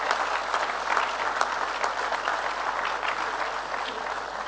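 Audience applauding, a dense patter of many hands clapping, starting to fade toward the end.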